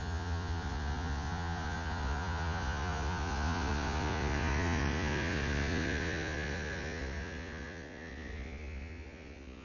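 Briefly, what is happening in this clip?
Mahindra 475 tractor's diesel engine under load, pulling a loaded trolley.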